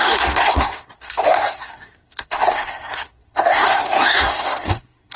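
1/16 Temi RC truck's electric drive motor and gears whining in about five short bursts of throttle as it drives, the pitch rising within some bursts.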